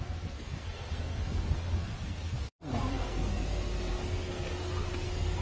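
Outdoor street noise with idling car engines giving a steady low rumble. The sound cuts out abruptly for a moment about halfway through, then the rumble returns with a steady hum added.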